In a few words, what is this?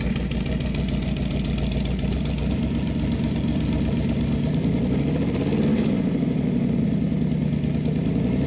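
truck engine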